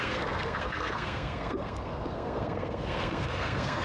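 Water splashing as a hooked fish thrashes at the surface while it is played and drawn into the landing net, with wind buffeting the microphone.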